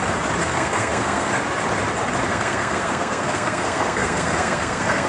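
Steady din of an arcade hall: many game machines running, blending into an even rumble.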